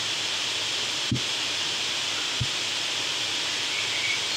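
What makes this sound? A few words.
mouse click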